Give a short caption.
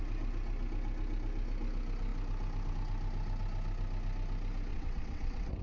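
JCB 3CX backhoe loader's diesel engine idling steadily.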